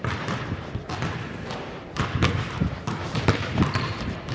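Basketballs bouncing on a hardwood gym floor, a series of irregular thuds.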